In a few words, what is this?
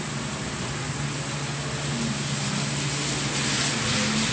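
whisk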